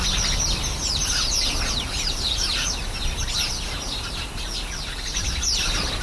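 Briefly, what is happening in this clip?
Many small birds chirping and twittering together at once, unseen inside a dense bush, in a dense unbroken chorus of short high calls over a faint low background rumble.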